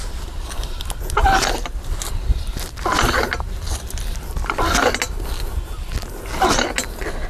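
Post popper jacking a dynamic cone penetrometer's steel rods up out of the borehole: a short metallic scrape and clank with each pump of the lever handle, repeating at a slow, even pace.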